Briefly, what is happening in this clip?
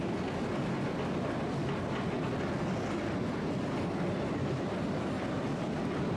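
Roller coaster train being hauled up a Gerstlauer Infinity Coaster's vertical chain lift hill: the lift runs loud and steady, with no break, as the car climbs.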